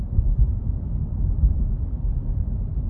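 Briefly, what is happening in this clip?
Steady low rumble of a car driving along, heard from inside the cabin, with a few faint clicks.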